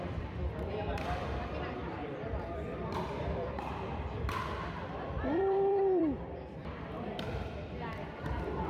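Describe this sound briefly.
Pickleball paddles striking the plastic ball.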